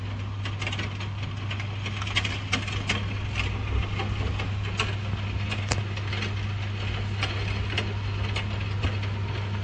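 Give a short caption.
Rain falling, heard as many small scattered ticks of drops, faint, over a steady low hum.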